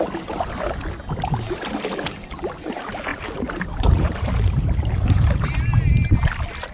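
Water sloshing around a fishing kayak with scattered small knocks and clicks, and a low rumble swelling about three and a half seconds in.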